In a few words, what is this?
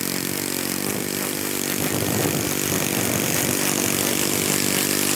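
lawn mower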